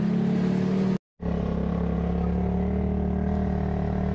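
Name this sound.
vehicle engine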